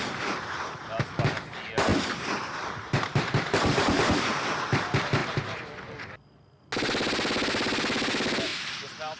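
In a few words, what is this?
gunfire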